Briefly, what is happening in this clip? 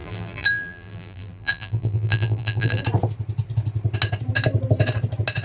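Metal mortar and pestle pounding dry-roasted whole spices (cumin, coriander, cardamom, cloves, cinnamon).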